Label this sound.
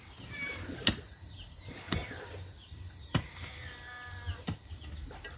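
digging bar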